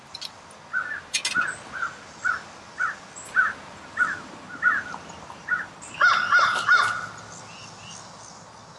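A crow cawing in a steady series, about two caws a second, ending in three louder caws about six and a half seconds in. A light click near the start comes from the enamel coffee pot being handled.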